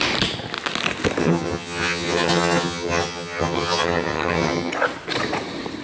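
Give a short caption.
A cardboard box being opened and its contents unpacked by hand: irregular rustling and scraping with many sharp clicks and knocks.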